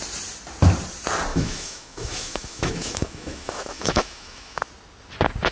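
Scattered footsteps and small knocks in a small tiled room, with a few sharp clicks a little before the end.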